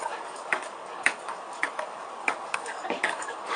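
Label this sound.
table tennis ball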